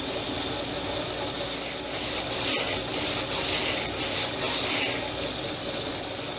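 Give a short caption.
South Bend metal lathe coming up to speed and running steadily, turning a freshly cut Acme-threaded rod while an abrasive strip is held to the threads with a rough rubbing sound.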